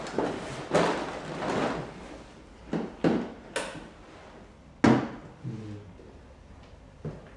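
A series of sharp knocks and clunks, the loudest a little past halfway, as a camping lantern and other things are handled and set down on a tiled tabletop.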